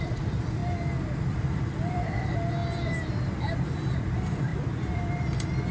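Steady low rumble of an airliner cabin while the jet taxis on its engines, with faint voices of people talking in the cabin.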